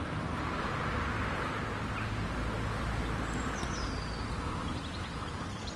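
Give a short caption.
Outdoor street ambience: a steady low rumble of distant traffic.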